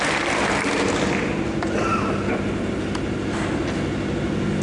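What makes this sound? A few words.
applause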